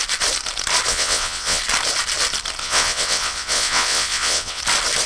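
Continuous dense crinkling and crackling noise, thick with fine rapid clicks.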